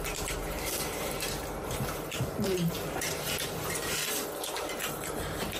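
People eating close to the microphone: soft chewing and mouth smacks with many small, scattered clicks.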